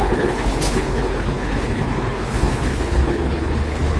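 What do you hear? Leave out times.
City street traffic: a steady hum of cars passing on the road.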